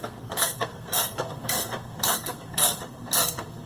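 Socket ratchet wrench clicking as a bolt is worked loose, in short runs of clicks about twice a second as the handle is swung back and forth.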